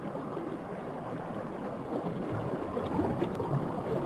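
Fast-flowing stream water rushing in a steady, even wash.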